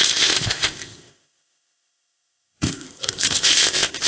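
Foil trading-card packs being torn open and crinkled by hand. There are two bursts of ripping and crackling with about a second and a half of dead silence between them.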